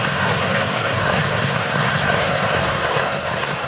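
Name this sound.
coffee grinder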